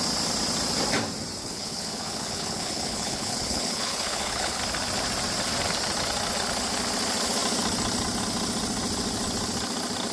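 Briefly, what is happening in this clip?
Detroit Diesel DD15 inline-six diesel engine running at idle.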